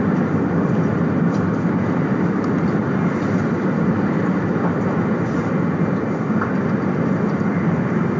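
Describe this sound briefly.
Steady running noise inside a 200 series Shinkansen car travelling at speed: an even rumble that holds the same level throughout.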